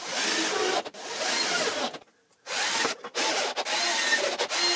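Cordless drill driving screws into a plywood frame, heard faintly in a series of runs about a second long each with short breaks between them.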